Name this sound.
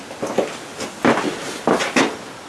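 metal clinks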